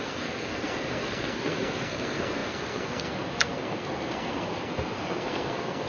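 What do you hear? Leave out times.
Steady rush of a fast-flowing stream, with a single sharp click late on.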